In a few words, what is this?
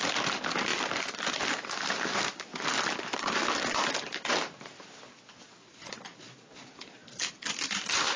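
crinkling material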